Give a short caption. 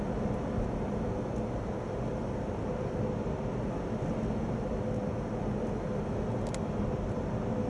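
Steady road and engine noise inside a Honda Odyssey's cabin as it cruises at an even speed through a road tunnel, tyre roar echoing off the tunnel walls, with a faint steady hum under it.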